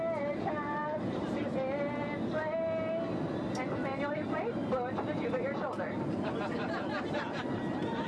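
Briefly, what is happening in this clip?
High-pitched voices of several women talking and calling out over the steady drone of an airliner cabin.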